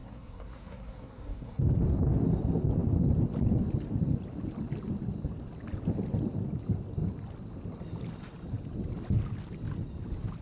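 Wind blowing on the microphone in uneven gusts, starting suddenly about one and a half seconds in and dying down toward the end.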